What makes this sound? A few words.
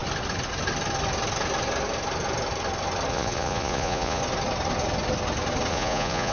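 fire engine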